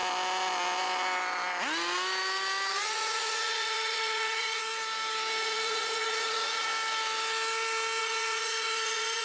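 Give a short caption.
A petrol grass cutter's small engine running at high speed while cutting grass.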